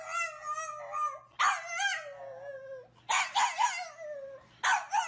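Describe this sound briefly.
A dog howling and whining in long, wavering, pitched cries, broken by a few short yips.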